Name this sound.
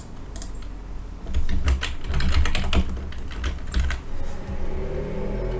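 keyboard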